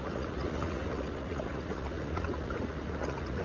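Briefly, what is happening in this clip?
Bluetick coonhound lapping water from a creek, with small wet splashes over the steady rush of the water.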